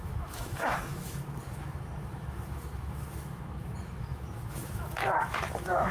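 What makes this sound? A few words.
human voice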